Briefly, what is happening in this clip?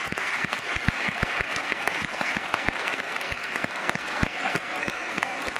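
A crowd applauding.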